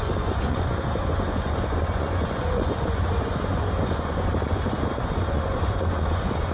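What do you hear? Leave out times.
Car driving on a snow-covered road, heard from inside the cabin: a steady low rumble of tyres and engine.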